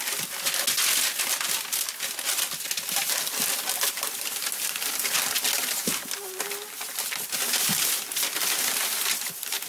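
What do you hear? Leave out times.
Newspaper crinkling and rustling as English bulldog puppies scramble and play-fight on it, with now and then a short puppy vocal sound.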